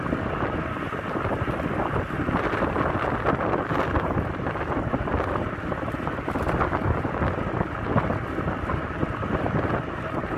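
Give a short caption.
Wind buffeting the microphone of a camera moving at cycling speed: a steady rushing noise that swells and dips unevenly.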